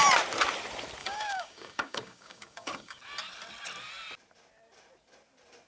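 A short exclaimed vocal sound at the start and a fainter one about one and a half seconds in, then faint scattered knocks, dropping to near silence for the last second and a half.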